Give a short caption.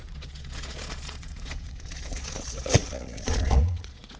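Plastic poly mailer bag crinkling and rustling as it is handled and torn open.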